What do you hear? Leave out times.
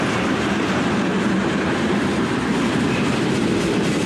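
Freight train rolling past: the wheels of boxcars, tank cars and covered hopper cars clatter over the rail joints in a steady, loud stream of noise.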